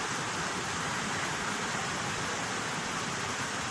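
Rushing river water: a steady, even rush of flowing water.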